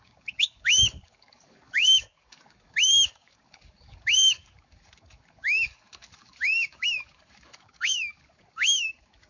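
A sheepdog handler's whistle commands: about ten short notes, each sweeping sharply up and then levelling off, repeated roughly once a second.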